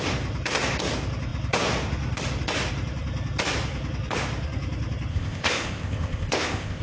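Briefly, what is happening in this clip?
Auto-rickshaw running, a steady low engine and road rumble.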